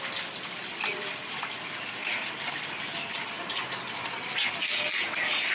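Steady hiss of rainwater running and dripping onto wet concrete and puddles, with a few louder splashes about four and a half seconds in.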